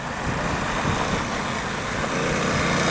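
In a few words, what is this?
ATV engine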